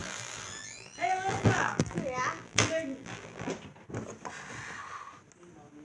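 A child's voice making wordless, playful vocal sounds, with a couple of sharp knocks partway through.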